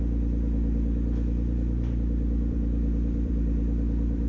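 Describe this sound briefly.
Nissan GT-R's twin-turbo V6 idling steadily after a cold start, heard at its exhaust with blued titanium tips.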